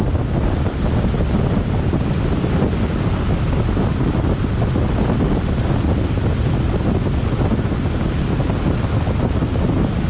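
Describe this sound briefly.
Steady low rumble of wind rushing over the microphone and tyre noise from a car driving at a constant speed on an asphalt road, with no breaks or changes.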